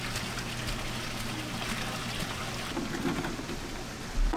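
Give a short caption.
Knife chopping on a cutting board while fish or squid is sliced into sashimi: a few strokes.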